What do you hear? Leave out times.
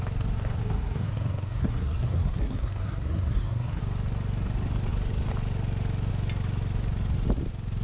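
Small engine of a utility vehicle running steadily as it tows a wheeled hang glider across grass.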